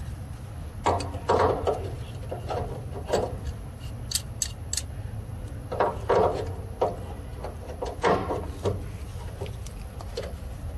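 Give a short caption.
Metal hand tools clinking and knocking: pliers being handled and set against a diesel tank's valve fitting, a string of separate knocks with a few sharp, high clicks, over a steady low rumble.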